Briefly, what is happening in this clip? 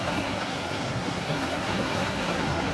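Large wood chipper running with its engine steady and loud.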